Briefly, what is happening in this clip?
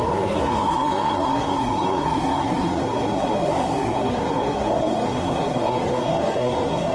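Inside a Kawasaki C151 metro train running at speed: steady traction-motor whine over wheel-on-rail rumble.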